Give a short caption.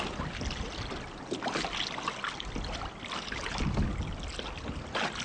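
Water splashing and lapping against the hulls of a Hobie Tandem Island sailing kayak under way, in irregular small splashes, with gusts of wind rumbling on the microphone.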